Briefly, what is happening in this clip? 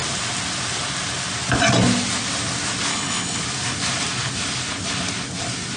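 Frying pan of spaghetti being tossed and shaken over a gas burner.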